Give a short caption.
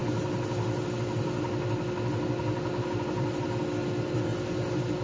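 Pen-turning lathe running at a constant speed with a steady motor hum, a resin pen blank spinning between centres while it is finished by hand.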